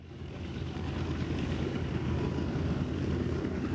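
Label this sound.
aircraft engine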